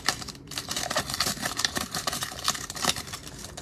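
Foil wrapper of a 2020 Panini Select football card pack crinkling and tearing in the hands as it is opened: a steady run of irregular crackles.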